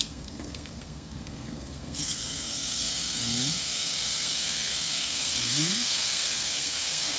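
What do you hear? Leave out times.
Beef and garlic frying softly in a pan.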